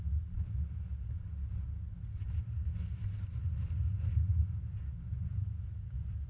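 Wind buffeting the microphone as a heavy, fluttering low rumble, with waves breaking on the rocks faintly behind it. The surf hiss swells a little in the middle.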